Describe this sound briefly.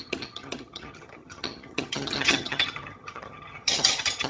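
Marbles rolling down a HABA wooden marble run: a steady rolling rumble along the plywood tracks, broken by many sharp clicks and clacks as they hit the wooden parts.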